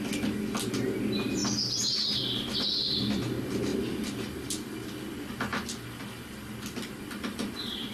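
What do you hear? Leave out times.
Small birds chirping in short bursts, several times, over a low steady background hum, with a few light sharp taps.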